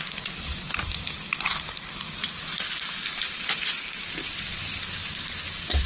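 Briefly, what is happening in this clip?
Eggs with peppers and shallots frying in olive oil in a small pan over a campfire, sizzling with many sharp crackles and pops.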